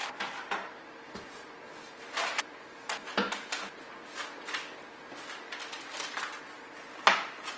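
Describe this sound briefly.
Baking paper rustling and crinkling in irregular bursts as it is handled around a proofed bread dough, with a few light knocks as the cane proofing basket is turned over and set down.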